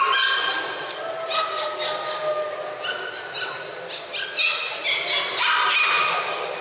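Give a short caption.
Shetland sheepdog barking excitedly: a string of about ten short, high-pitched barks and yips.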